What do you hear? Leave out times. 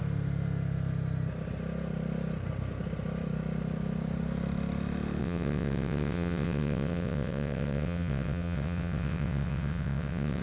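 KTM Duke 390's single-cylinder engine through an Akrapovic racing-line exhaust while riding, its revs rising and falling through the gears.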